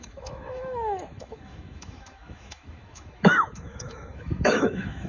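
Short wordless vocal sounds: a falling whimper about half a second in, then two sharp, cough-like bursts about three and a half and four and a half seconds in, the first the loudest.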